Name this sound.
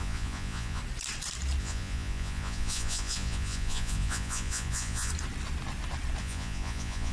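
rabbit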